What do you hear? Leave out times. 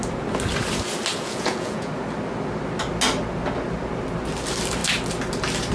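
Cardboard record mailer being handled and pulled open: scattered rustles, scrapes and a few sharp clicks, over a steady low background hum.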